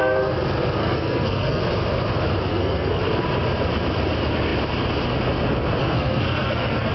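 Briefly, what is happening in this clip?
BNSF freight train passing close by.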